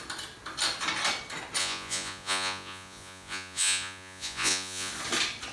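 Metal clicks and clunks from a Logrite BTS hauler cart's handle being worked in its loose-fitting socket as it is pinned in place: a dozen or so separate knocks, the sharpest nearly four seconds in.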